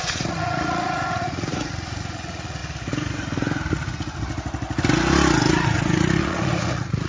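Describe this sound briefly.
Small motorcycle engine revving up and easing off over and over, with several loud swells, as the rider lifts the front wheel in wheelies. A few sharp clicks and knocks are heard along the way.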